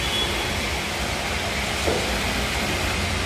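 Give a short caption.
A few short knocks and clicks over a steady low rumble and hiss, as a slotted steel channel bracket is fitted and bolted to a wall.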